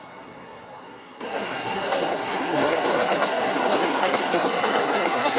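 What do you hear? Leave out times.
Electric commuter trains on the JR Sobu Line.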